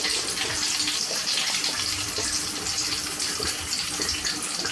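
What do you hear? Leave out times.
Sugar being sifted by shaking a small mesh sieve: a soft steady hiss with many faint light ticks. A faint steady hum sits underneath.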